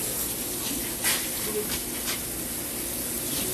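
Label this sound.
fish scaler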